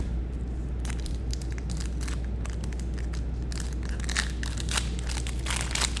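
Plastic trading-card pack wrapper being torn open and crinkled by hand, the crackling getting busier in the last two seconds, over a steady low electrical hum.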